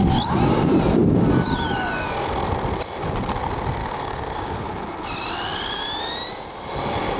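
Axial Exo RC buggy's Tekin 4600 four-pole brushless motor whining, its pitch sliding up and down with the throttle, over the rough rumble and rattle of the buggy running on pavement. The rumble is heaviest in the first second and a half. About five seconds in, a fresh rising whine comes in as the buggy speeds up again.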